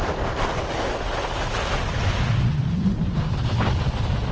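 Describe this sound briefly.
Wind rushing over an action camera's microphone while skiing downhill.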